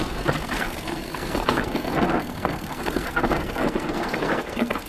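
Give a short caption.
Scott Ransom full-suspension mountain bike ridden fast down a rocky trail: a steady low rumble of tyres and wind, with many rattling clicks and knocks as the bike goes over stones.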